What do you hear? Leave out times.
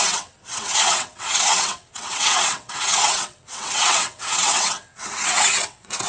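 Two-man crosscut saw cutting across a felled tree trunk, pulled back and forth by a man at each end.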